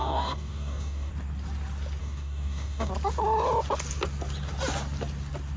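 Backyard hens clucking softly: a short call at the start and a run of clucks about two and a half seconds in, with a few sharp taps close by.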